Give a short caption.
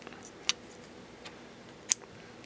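Irregular sharp clicks and taps of small metal clamps being slid onto and fitted around a carbon-fibre tube by hand, over a faint steady hum.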